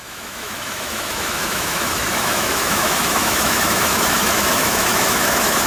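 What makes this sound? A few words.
waterfall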